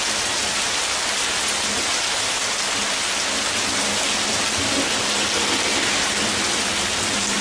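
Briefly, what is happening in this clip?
Steady rain falling on pavement and shrubs during a thunderstorm.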